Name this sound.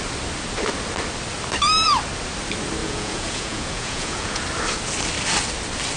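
kitten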